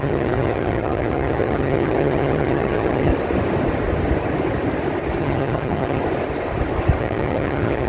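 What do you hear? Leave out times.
Shallow surf washing over a rocky shoreline shelf and sand: a steady rushing of water, with an uneven low rumble underneath.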